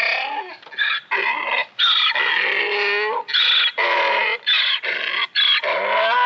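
An animal calling over and over: about a dozen short, high, whining cries in quick succession, some sliding down in pitch.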